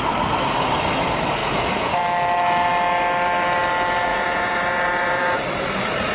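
Truck air horn, from a radio-controlled model truck's sound unit, blowing one steady multi-note blast of about three and a half seconds that starts a little under two seconds in and cuts off sharply, over a steady background hum.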